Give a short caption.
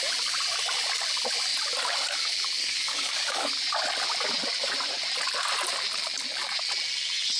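Shallow stream water trickling and sloshing as hands grope and splash through it, with irregular small splashes, over a steady high-pitched background hiss.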